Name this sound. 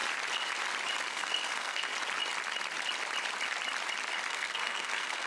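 audience applause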